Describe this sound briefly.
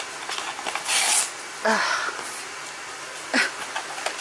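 Paper wrapping being torn and crinkled off a cardboard box by hand: irregular rustling and ripping.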